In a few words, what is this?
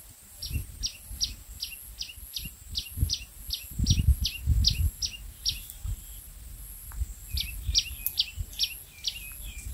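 bird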